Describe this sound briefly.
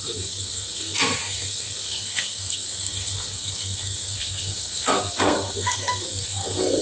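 A metal spatula clinking and scraping against a wok as taro strips are stirred in oil: a few sharp clinks.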